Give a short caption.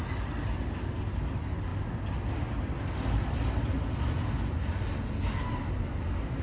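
Freight train's container cars rolling slowly over a steel girder bridge: a steady low rumble.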